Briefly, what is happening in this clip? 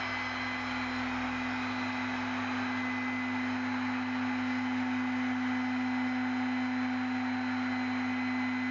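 CNC stone router spindle with a small carving bit grinding into marble under coolant water jets. It runs steadily, a constant motor whine over a hiss of cutting and spraying water.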